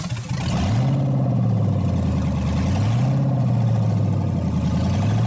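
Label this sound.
buggy engine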